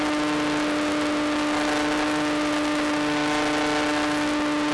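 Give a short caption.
Electric motor and propeller of an FPV RC plane running at steady part throttle: a loud, constant droning hum of one pitch, heard through the plane's onboard audio.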